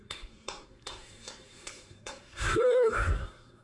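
Several faint, scattered taps and clicks, then about three seconds in one short, high voiced 'ooh' whose pitch rises and falls, the loudest sound here.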